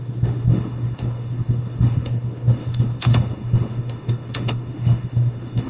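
Computer mouse button clicking, single clicks and quick double clicks at irregular intervals, the loudest double click a little after the midpoint, over a steady low hum.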